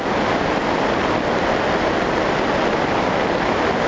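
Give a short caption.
Steady rush of airflow over the onboard camera of a Skyshadow S800 flying wing in cruising flight, a loud, even noise that holds constant throughout.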